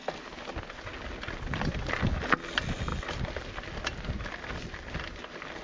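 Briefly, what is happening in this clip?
Wind buffeting the microphone on a mountain bike ride, an uneven low rumble, with scattered clicks and rattles from the bike over rough ground.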